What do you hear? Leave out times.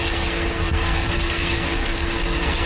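Small motorboat's engine running at a steady speed, with wind rumbling on the microphone.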